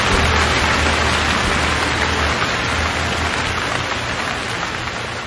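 Steady rain, an even hiss, slowly fading out.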